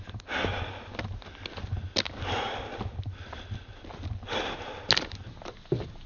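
A man walking while carrying a heavy coil of rope, with footsteps, breathing and handling noise, and sharp clicks and knocks every second or so.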